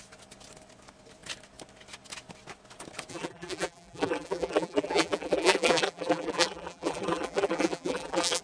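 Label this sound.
plastic packaging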